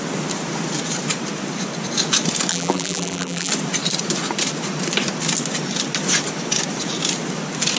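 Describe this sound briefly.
Scissors snipping through paper-backed grit traction tape, many short cuts in quick, irregular succession.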